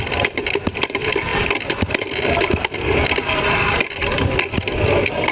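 Sports wheelchair rolling across a hardwood gym floor, picked up through a camera fixed to the chair's frame: a steady rolling rumble broken by many sharp clacks and knocks.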